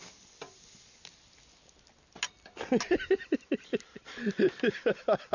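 Meat sizzling over charcoal on a grill, a steady high hiss. About halfway in, a loud, quick run of short squeaky sounds starts, about four or five a second.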